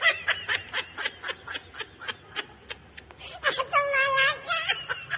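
A person laughing in a fast run of giggles for about three seconds, then a higher, drawn-out squeal of about a second.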